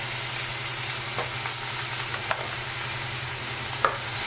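Boiled mixed whole pulses (rajma, chana, kulthi, black soybean, urad) sizzling steadily as they are lightly fried with cumin in a hot kadhai, with a few light clicks of stirring.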